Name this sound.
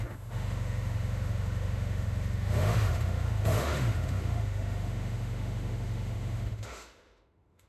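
motorcycle engine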